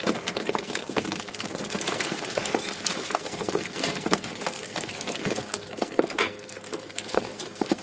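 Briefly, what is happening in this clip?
Fast, irregular clicking and rattling of fishing gear at a small boat's rail and line hauler, over a steady engine hum.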